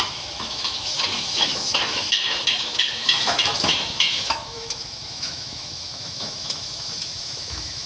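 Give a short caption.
Noodles frying in a wok over a fierce gas flame: a steady sizzle and hiss, with the metal spatula scraping and clanking in the wok and dishes clinking at irregular moments.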